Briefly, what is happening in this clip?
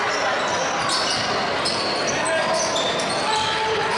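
Spectators' voices echoing around a large gymnasium, with a basketball dribbled on the hardwood court.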